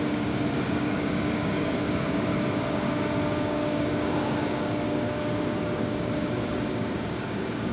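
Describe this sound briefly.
Steady drone of running factory machinery: a constant rumble with a steady hum over it.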